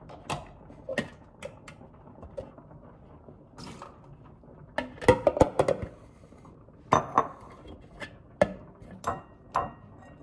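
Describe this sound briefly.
Kitchen clatter.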